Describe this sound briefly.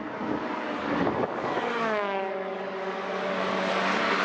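A string of Honda race cars passing at speed one after another, the engine note of each falling in pitch as it goes by, with several cars often heard at once.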